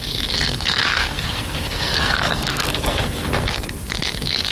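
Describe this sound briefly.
Steady crackling and scratching noise: many small sharp clicks over a hiss.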